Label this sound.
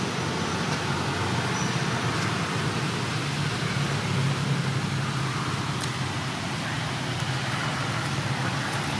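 vehicle engine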